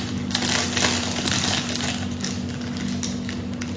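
Small clear plastic parts bag crinkling and rustling as it is handled.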